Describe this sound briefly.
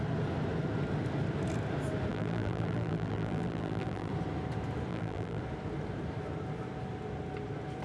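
Cabin roar of a Boeing 777-300ER rolling out on the runway just after touchdown, spoilers raised.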